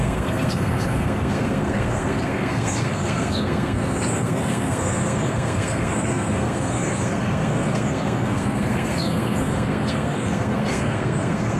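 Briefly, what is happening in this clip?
Outdoor ambience: a steady background rumble with a faint hum, typical of distant traffic or building machinery.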